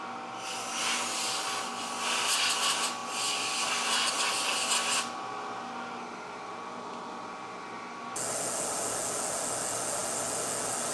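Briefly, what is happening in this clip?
Milling machine end mill cutting chrome-plated 1045 steel.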